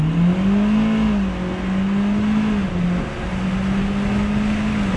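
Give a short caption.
Mitsubishi Lancer Ralliart's turbocharged 2.0-litre four-cylinder accelerating hard at full throttle, heard from inside the cabin. It runs on an upgraded boost pill and a new basemap tune.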